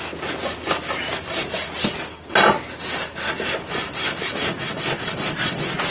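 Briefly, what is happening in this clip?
A cloth rag rubbing and wiping along a steel lawn mower blade to spread and wipe off penetrating oil, a steady scratchy rubbing broken by a few sharp knocks.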